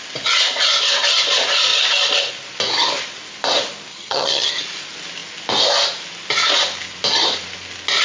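Metal spoon scraping and tossing rice around a hot wok in repeated strokes, about one every half second to second, with the sizzle of stir-frying underneath.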